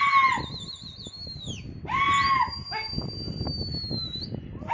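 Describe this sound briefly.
Pigeon fanciers calling to a circling flock.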